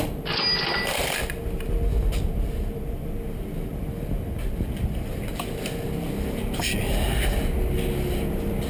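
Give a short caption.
Low rumble of wind and movement on a body-worn action camera's microphone as the wearer moves about.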